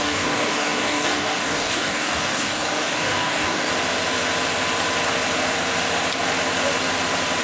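Mobile crane's diesel engine running steadily, an even mechanical noise with a faint steady whine over it.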